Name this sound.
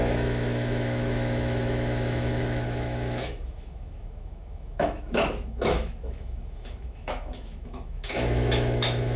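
espresso machine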